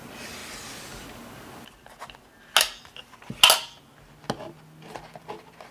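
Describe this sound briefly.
A paper flipbook and its metal binder clip being handled: a faint hiss.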